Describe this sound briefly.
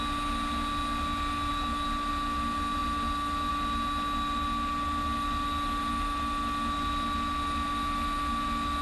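Small helicopter running on a ship's helideck with its rotor turning, heard from inside the open cockpit: a steady high whine over a constant low noise, unchanging throughout.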